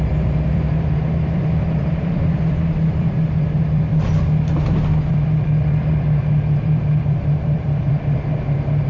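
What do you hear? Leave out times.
Diesel engine of a Scania L94UB single-deck bus running at a steady speed, with a low, evenly pulsing note.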